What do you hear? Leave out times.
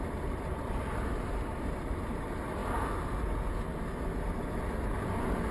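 Car driving recorded from a dashcam.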